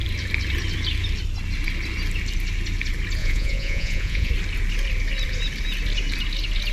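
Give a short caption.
Birds chirping and singing over a steady low rumble, with many short calls throughout.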